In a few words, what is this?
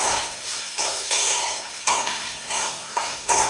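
stirring pan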